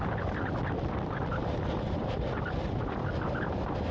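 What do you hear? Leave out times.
Wind buffeting the microphone: a steady, loud low rumble with no engine note in it.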